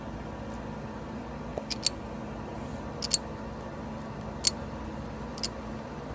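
Mexican jumping beans hopping inside a small clear plastic box, ticking against its walls as the moth larvae inside the seeds jerk. About half a dozen small sharp clicks, some in quick pairs, come over a few seconds above a steady low hum.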